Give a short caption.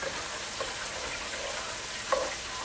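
Diced bell pepper and onions sizzling as they sauté in a pot, with a slotted wooden spatula scraping and clacking against the pot as they are stirred.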